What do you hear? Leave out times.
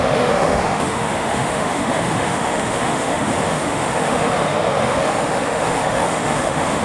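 Handheld propane torch burning steadily while scorching a wooden hatchet handle.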